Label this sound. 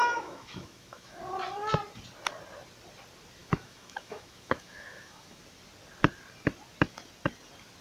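cat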